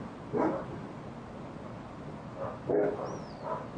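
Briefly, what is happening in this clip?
A dog barking over and over, in runs of several quick barks with short pauses between the runs.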